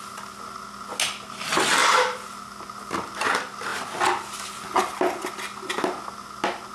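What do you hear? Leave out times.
A plastic power strip and its cord being handled over a wood floor.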